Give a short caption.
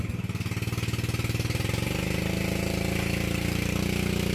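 Ford V8 engine running and being revved up and down several times, the revs sagging briefly in between.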